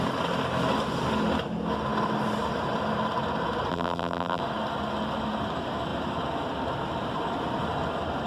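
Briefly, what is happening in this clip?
Kitchen & Wade geared pillar drill running, its motor and gearbox giving a steady mechanical whir.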